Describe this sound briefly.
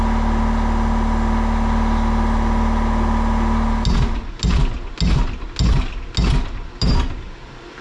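Electric power-tool motor running steadily at the workbench.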